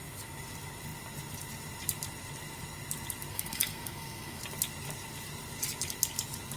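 Whole garlic cloves heating in olive oil in a frying pan, giving sparse, irregular crackles and pops over a steady low hum, with a brief louder rustle near the end.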